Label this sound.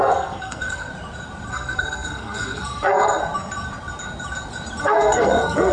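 dog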